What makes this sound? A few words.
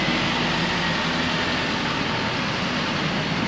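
traffic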